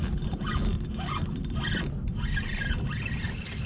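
Wind on the microphone and small waves lapping at the boat, a steady low rumble, with faint scattered clicks and chirps above it.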